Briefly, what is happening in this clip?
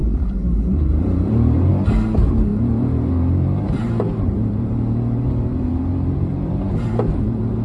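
Honda S660's small turbocharged three-cylinder engine, first held at about 3,500 rpm at a standstill.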